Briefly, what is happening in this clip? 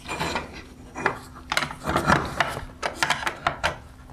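Plastic welds being pried and snapped off metal headlight reflectors to free the LED drive units: an irregular run of clicks, cracks and scraping, with the metal reflector pieces clinking against each other and the bench.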